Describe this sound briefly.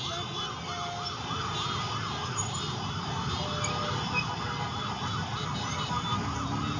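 Many sirens yelping and wailing at once, overlapping, over the running of a packed crowd of motorcycles.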